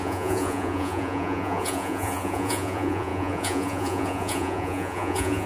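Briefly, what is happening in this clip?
Guinea pigs chewing and rustling dry hay.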